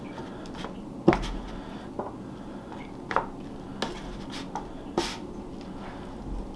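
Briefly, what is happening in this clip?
Scattered soft taps, knocks and crinkles as hands pick up pieces of apple-filled dough and drop them into a disposable aluminium foil loaf pan. There are a dozen or so separate knocks.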